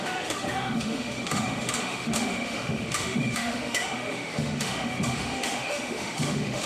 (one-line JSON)
{"title": "Neukölln, Berlin, Deutschland - Berlin. Demonstrationszug – Herrfurthstraße", "date": "2012-05-20 16:00:00", "description": "Standort: Vor Herrfurthstraße 11-12, Blick Richtung Straße (Süd).\nKurzbeschreibung: \"Lärmdemo\" gegen die \"Luxusbebauung\" des Tempelhofer Feldes.\nField Recording für die Publikation von Gerhard Paul, Ralph Schock (Hg.) (2013): Sound des Jahrhunderts. Geräusche, Töne, Stimmen - 1889 bis heute (Buch, DVD). Bonn: Bundeszentrale für politische Bildung. ISBN: 978-3-8389-7096-7", "latitude": "52.48", "longitude": "13.42", "timezone": "Europe/Berlin"}